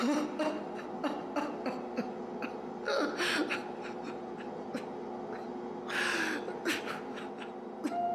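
A man breathing hard in distress, with three heavy breaths about three seconds apart and short broken vocal catches between them, over a steady low drone.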